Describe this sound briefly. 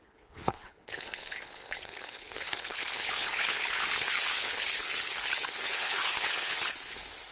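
A knife chopping carrots on a wooden board, about a dozen sharp separate strokes.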